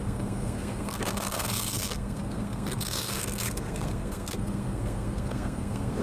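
A fabric tool bag holding metal hand tools being handled: two rasping rustles, one about a second in and a shorter one about three seconds in, like a strap being pulled open, with a few light knocks.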